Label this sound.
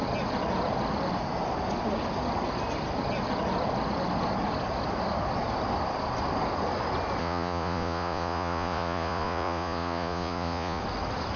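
insects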